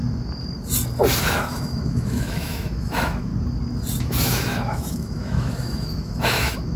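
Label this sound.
breathing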